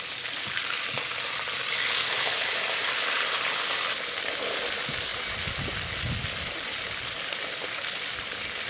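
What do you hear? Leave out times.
Whole fish deep-frying in hot oil in an aluminium wok: a steady sizzle.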